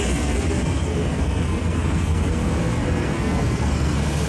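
Steady city street noise: a deep, unbroken rumble under an even hiss, with no single event standing out.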